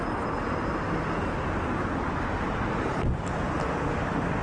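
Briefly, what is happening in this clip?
Steady road noise of a car in traffic.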